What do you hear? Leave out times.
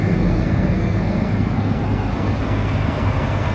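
Diesel engines of semi-trailer prime movers driving slowly past in a steady low rumble.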